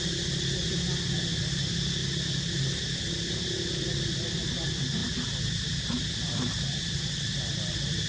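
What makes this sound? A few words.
insects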